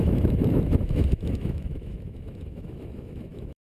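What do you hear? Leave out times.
Heavy wind buffeting the microphone in a squall aboard a small sailboat, mixed with the rush of wind and sea.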